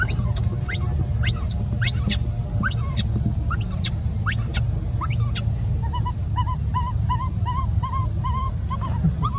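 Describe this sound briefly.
Runs of short, repeated hoot-like animal calls that come and go.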